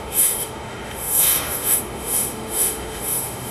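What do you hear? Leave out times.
A woman breathing hard in a steady rhythm while swinging a mace.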